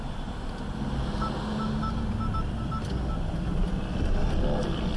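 Steady road and engine noise inside a truck cab driving through city traffic. About one and a half seconds in, a run of short high beeps sounds for about two seconds, and the noise swells louder near the end.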